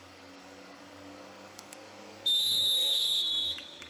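A referee's whistle blown once: a single loud, steady, shrill blast of a little over a second, starting about two seconds in.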